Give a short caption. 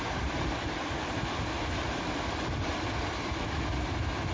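Small Baltic Sea waves washing steadily onto a sandy beach, with a gusty low rumble of wind buffeting the microphone.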